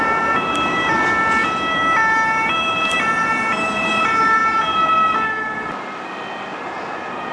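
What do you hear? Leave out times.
French ambulance's two-tone siren alternating between two notes over highway traffic noise.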